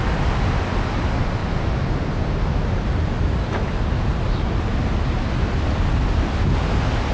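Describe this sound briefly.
Steady, even rushing noise with a deep rumble, unchanging throughout.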